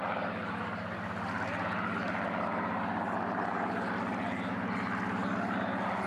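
Piston engine and propeller of a single-engine WWII fighter droning steadily as it flies overhead in a display.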